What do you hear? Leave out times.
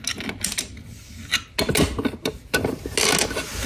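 Irregular clicks and clatter of small hard toy pieces being handled and set down.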